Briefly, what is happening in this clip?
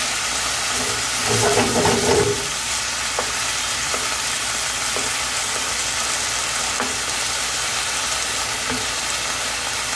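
Pieces of chicken breast sizzling steadily as they brown in hot oil in a nonstick pan, stirred and turned with a wooden spatula.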